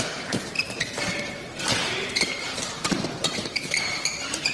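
Badminton rally: about five sharp smacks of rackets striking the shuttlecock, the loudest about two seconds in, with short high squeaks of shoes on the court between them.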